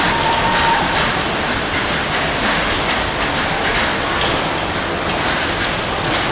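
Loud, steady din of bumper cars running around a dodgem rink, with a few short knocks.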